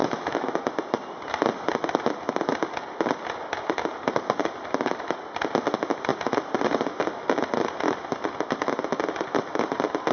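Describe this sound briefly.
Aerial fireworks display.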